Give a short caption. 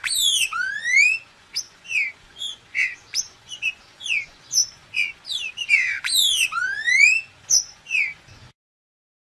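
Green-winged saltator (trinca-ferro) singing: a fast run of loud whistled notes, many sliding up or down in pitch.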